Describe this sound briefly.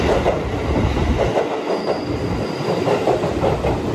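A JR 205 series electric commuter train pulling in along the platform: rolling wheel-on-rail noise, with a high, steady brake squeal and shorter squeals as it slows.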